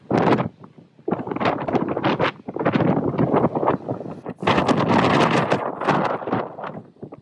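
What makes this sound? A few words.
wind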